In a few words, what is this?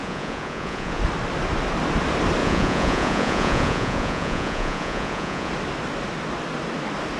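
ocean waves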